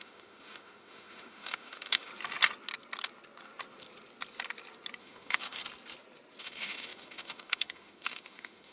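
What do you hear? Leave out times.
Scattered rustles, crinkles and light clicks of hands handling clear plastic tubs, soil-like substrate and moss.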